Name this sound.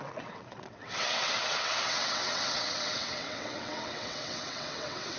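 ducted fan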